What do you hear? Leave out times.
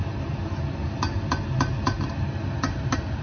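Poori deep-frying in hot oil in a steel pot: steady sizzling and bubbling over a constant low hum.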